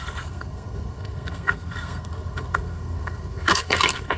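Plastic retaining clips of a BMW Z4 door sill kick plate snapping loose as the trim is pried up sharply with a thin plastic card: light scattered clicks, then a quick cluster of sharp snaps near the end.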